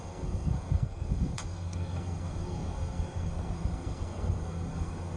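Caulking gun working a bead of caulk, with a sharp click about one and a half seconds in and another near the end, over a steady low motor hum and some low rumbling on the microphone.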